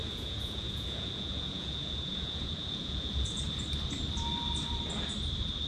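An insect trilling steadily at one high pitch over a low background rumble, with a few faint high chirps around the middle.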